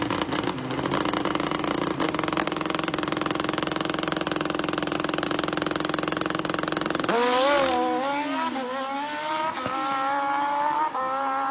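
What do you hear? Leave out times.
Drag-racing motorcycle's engine held at high, steady revs on the starting line.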